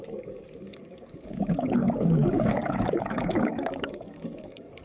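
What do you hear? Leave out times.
Scuba diver breathing through a regulator underwater.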